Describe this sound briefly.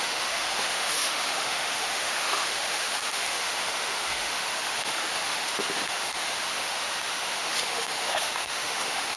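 Steady hiss of surf washing in over a rocky shore, with a few light ticks scattered through.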